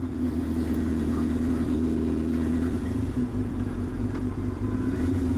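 Yamaha 600 cc inline-four sport bike engine with an aftermarket exhaust, running steadily at a constant cruising speed, picked up by a helmet camera's microphone.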